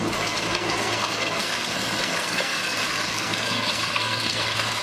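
Compact tractor's engine running steadily under load while its rear-mounted rotary tiller churns soil: a constant low engine hum under a dense, steady rushing noise.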